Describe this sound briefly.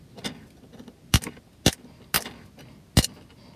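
Side cutters snipping the soldered Arduino Nano header-pin leads flush on the underside of a circuit board.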